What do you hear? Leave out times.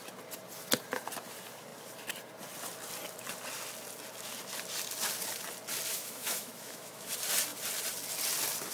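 Unboxing handling noise: a cardboard box with cardboard inserts and plastic-wrapped grinders being handled.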